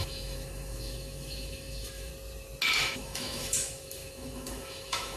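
Steel spoon clinking against an aluminium pot as oil is spooned in. There is one sharp clink that rings briefly about halfway through, then two fainter knocks.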